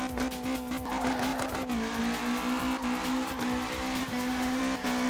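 Motorised 1/14 scale Bugatti Chiron toy car driving: a steady whine that glides up in pitch at the start and then holds, shifting slightly a couple of times, with many short clicks.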